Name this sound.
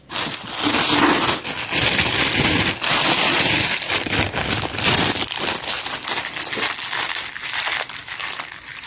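plastic glove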